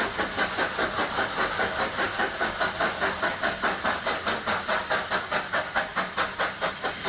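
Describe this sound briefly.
Narrow-gauge steam tank locomotive Lyd working hard on the approach, its exhaust beating in a fast, even rhythm that grows louder as it nears.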